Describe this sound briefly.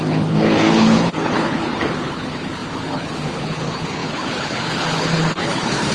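Road traffic passing close by: cars, vans and trucks go by one after another.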